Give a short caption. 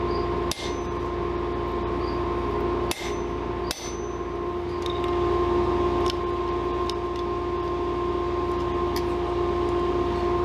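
Metal-on-metal work at a blacksmith's anvil.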